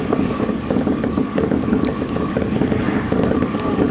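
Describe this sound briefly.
Electric commuter train running, heard from inside the leading car: a steady rumble of wheels and motors with irregular clicks from the wheels over the track.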